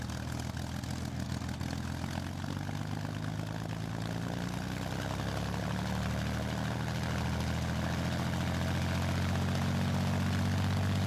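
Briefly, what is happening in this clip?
Rolls-Royce Merlin V12 aero engine running on a trailer-mounted stand with its propeller turning.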